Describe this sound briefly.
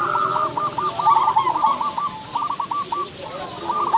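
Zebra dove cooing in quick runs of short, rolling notes, the runs pausing briefly and starting again.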